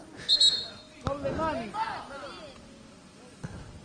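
A short, shrill referee's whistle blast about half a second in, then a sharp knock of the ball, and raised voices calling out from the pitch.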